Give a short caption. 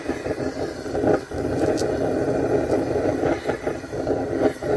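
Gas burner of a propane crucible furnace running steadily, with a few scrapes and clicks from a metal rod stirring aluminium in the crucible.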